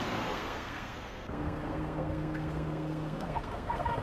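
Small waves lapping and washing over shoreline rocks, with wind on the microphone. A steady low hum joins about one and a half seconds in and stops shortly before the end.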